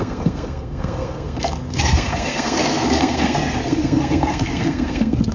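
Water poured from a plastic bucket into a plastic cooler box: a steady splashing pour that starts suddenly about two seconds in and tails off near the end.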